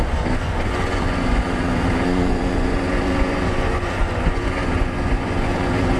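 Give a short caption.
Yamaha RX-King's 135cc single-cylinder two-stroke engine running under way. Its pitch holds steady in stretches.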